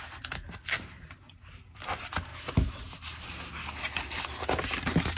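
Paper rustling as the pages of a sticker book are handled and turned, with a few light ticks and taps; the rustling picks up about one and a half seconds in.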